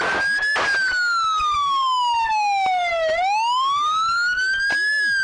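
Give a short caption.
Police car siren in a slow wail.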